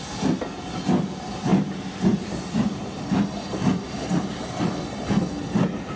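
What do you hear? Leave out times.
Southern Railway U class 2-6-0 steam locomotive No. 31806 starting away. Steam hisses steadily from its open cylinder drain cocks.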